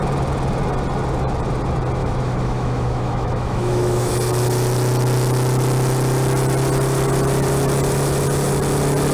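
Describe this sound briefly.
Turbocharged four-cylinder engine of a Mk1 Mazda MX-5, fitted with a TD04 turbo, running loud and close up at raised revs.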